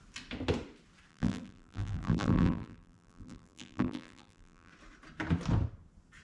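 Plastic buckets, lids and containers being handled and set down: a string of separate knocks and clatters, the loudest cluster about two seconds in.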